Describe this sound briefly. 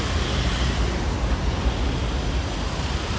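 Jet airliner climbing overhead after takeoff.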